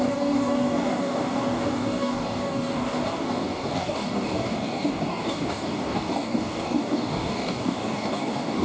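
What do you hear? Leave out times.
JR Freight container wagons rolling past on their flat cars, wheels clicking steadily over the rail joints.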